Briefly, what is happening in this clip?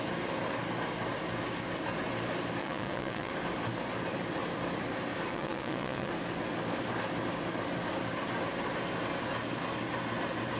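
Nylon-brush onion peeling machine running: its brush rollers turn and the onions tumble and knock against one another under a water spray. The result is a steady rattling rumble with a constant hum.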